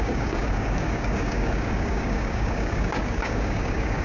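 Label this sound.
engine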